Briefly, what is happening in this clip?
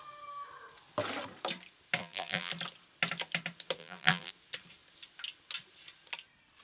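Metal ladle and bowl knocking and scraping against a large aluminium pot while hot liquid is scooped and poured back, with splashes and drips.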